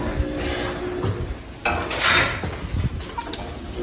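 A steady mechanical hum that stops about a second in, then one loud, sharp metallic clunk near the middle.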